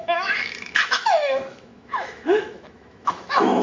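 A toddler laughing in a run of short, high-pitched bursts, most of them sliding down in pitch, ending in a longer breathy burst of laughter near the end.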